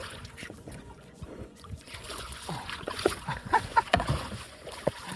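Hooked peacock bass thrashing and splashing at the water's surface beside a kayak as it is brought in and netted, with a run of sharp knocks and splashes from about two and a half seconds in.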